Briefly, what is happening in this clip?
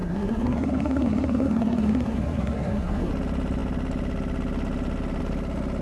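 Suzuki DF 2.5 four-stroke single-cylinder outboard motor running steadily, pushing an inflatable dinghy.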